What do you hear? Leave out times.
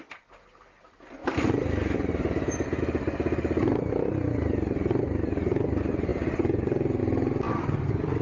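Single-cylinder engine of a modified Bajaj Pulsar 150 running under way in traffic, its pitch rising and falling with the throttle, recorded through an action camera's built-in microphone with road and wind noise.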